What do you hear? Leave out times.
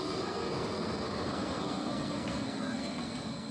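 Bombardier Flexity 2 tram passing close by, a steady running noise of wheels on rail with a faint hum from its equipment.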